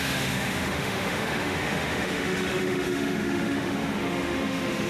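Steady engine drone and road noise of passing motor traffic.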